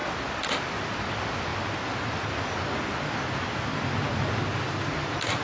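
Photo camera shutter clicking twice, about five seconds apart, over a steady background hiss.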